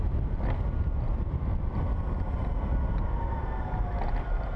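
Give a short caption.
Wind rushing over the microphone of a riding 2012 Zero S electric motorcycle, with the thin whine of its electric drive over it.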